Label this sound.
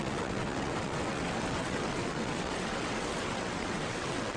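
ocean waves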